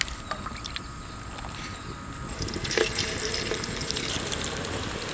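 Bread pakoda batter dropped by hand into hot oil in an aluminium pot. About two and a half seconds in, the oil starts sizzling and crackling and keeps bubbling.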